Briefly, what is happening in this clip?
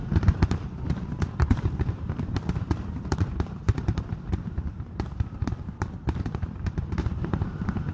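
Aerial firework shells bursting in quick succession, a string of sharp bangs over a continuous low rumble.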